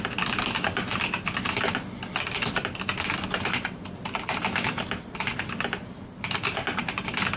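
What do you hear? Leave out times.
Fast, continuous typing on a Razer BlackWidow mechanical keyboard with Kailh Orange key switches, tactile switches without a click.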